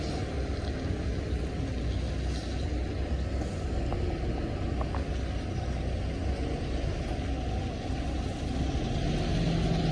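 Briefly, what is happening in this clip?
Sleeper coach's diesel engine running as the bus pulls past close by.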